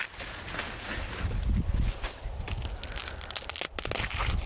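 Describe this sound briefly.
Rustling and crackling of corn leaves and husk as an ear of sweet corn is grabbed and pulled off the stalk.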